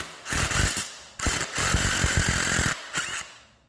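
Cordless driver with a 9/16 socket spinning out the motor mounting bolts on a Pentair Whisperflo pool pump, in two long runs of a rattling mechanical sound, about one second and then a second and a half, followed by a few short clicks.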